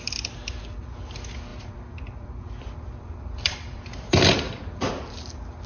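Small parts and a paper or plastic packet being handled: light clicks and rustles, a sharp click a little past halfway, and a louder brief rustle about four seconds in.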